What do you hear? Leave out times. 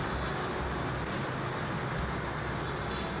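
Dense scooter and motorbike traffic heard from a moving motorbike: a steady mix of small engines and road noise.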